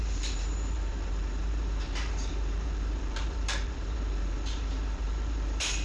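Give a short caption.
Drilling rig machinery running with a steady heavy low rumble.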